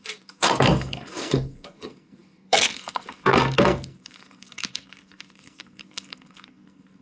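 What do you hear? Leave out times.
Handling a fuel pump and sending unit assembly on a workbench: a string of irregular knocks, clunks and rattles of metal parts, with a plastic bag being handled.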